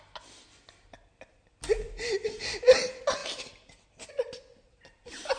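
Men laughing helplessly: faint stifled breaths at first, then a burst of high-pitched, wavering laughter about one and a half seconds in, and another starting near the end.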